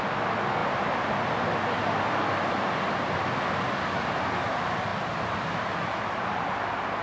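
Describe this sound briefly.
Steady background noise, an even hiss with no distinct events.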